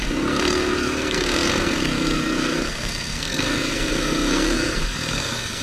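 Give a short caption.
Enduro motorcycle engine heard from on board while riding off-road, the revs rising and falling again and again with throttle and gear changes.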